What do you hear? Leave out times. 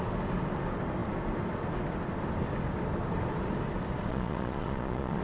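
Car driving at a steady speed, heard from inside the cabin.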